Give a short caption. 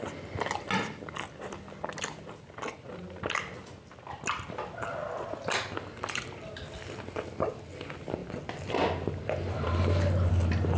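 Close-miked eating: repeated crunchy bites and chewing.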